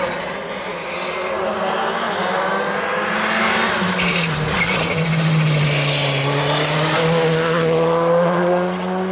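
Škoda Fabia R5 rally car's engine at full stage pace. Its pitch drops sharply about four seconds in, then it runs hard and louder past the camera and cuts off suddenly near the end.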